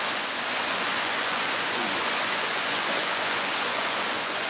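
Forest ambience: a steady rushing noise like running water, with a high, even drone over it that cuts off about four seconds in.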